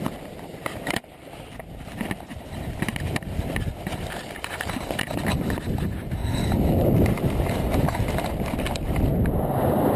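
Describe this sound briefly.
Paraglider launch run.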